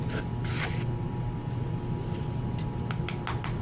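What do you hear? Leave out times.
Light scraping and soft clicks of a glue-coated model stone being pressed and rolled in fine flock turf in a lid.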